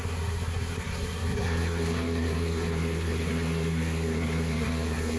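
Caterpillar 3306 inline-six diesel engine of a Ford Sterling truck running. About one and a half seconds in, its note steps up and gets louder, then holds steady.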